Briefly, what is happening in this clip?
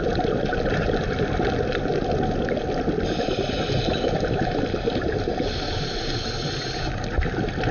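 Underwater sound picked up through a camera housing: a steady low water rumble.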